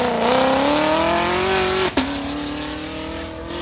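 C7 Corvette's V8 accelerating hard away, its engine pitch climbing for about two seconds, then an upshift with a short crack and a sudden drop in pitch, after which it pulls again, fading with distance.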